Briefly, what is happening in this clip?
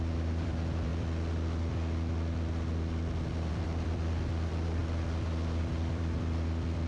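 Cessna 172's piston engine and propeller in steady flight: a constant low drone with steady overtones, over a wash of wind noise.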